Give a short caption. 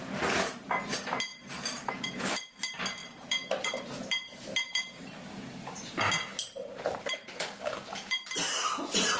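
Welsh Springer Spaniel eating from a ceramic dog bowl: irregular clinks and knocks of its teeth, muzzle and food against the bowl.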